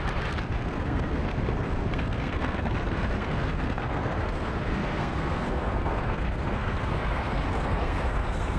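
Wind blowing hard across the microphone: a loud, steady rumbling noise with no breaks.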